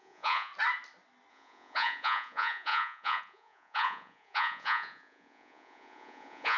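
West Highland White Terrier puppy barking in short, sharp barks, in quick runs of two to five, about a dozen in all, with a pause of nearly two seconds before the last pair.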